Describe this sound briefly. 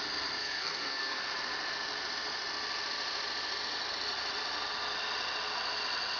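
Squeegee sharpening machine running steadily, its electric motor driving the grinding wheel against a clamped rubber squeegee blade. It gives an even high whine over a constant hiss.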